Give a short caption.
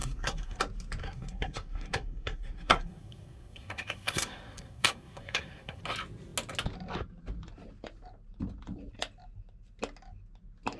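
Irregular metallic clicks and clinks of a spanner on the fuel-pump bleed screw and of the hand-priming plunger on the fuel filter head of a narrowboat diesel engine, done while bleeding air out of the fuel system.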